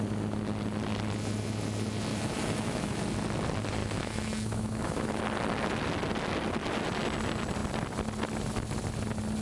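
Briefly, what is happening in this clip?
Vintage snowmobile engine idling steadily with a low, even hum. A rushing noise swells and fades over it several times.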